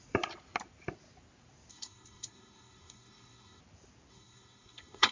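Light clicks and taps of small metal and plastic parts being handled, then two sharp clicks close together near the end as the metal hammer with its rod is set into the plastic receiver half of a Tippmann Cronus paintball marker.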